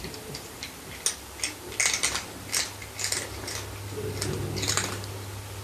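A cat crunching pieces of dry kibble: faint, scattered crisp clicks.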